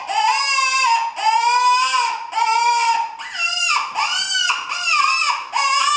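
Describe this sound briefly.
Cane Creek P-61 Predator/Cow Elk mouth call blown as a predator call through a cupped hand.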